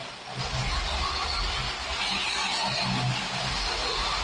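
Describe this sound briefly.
Lego City 60337 express passenger train running at full speed around a plastic track on a wooden tabletop: a steady whirring rattle over a low rumble carried by the table.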